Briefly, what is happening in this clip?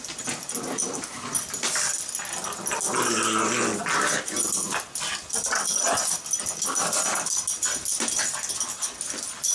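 Several Boston terriers growling in play as they tug at a rope toy, with scuffling throughout.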